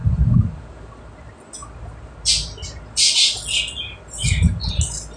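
Scissors snipping through fabric: a run of short, crisp, irregular cuts starting about two seconds in, with a few soft low thuds as the cloth is handled on the floor.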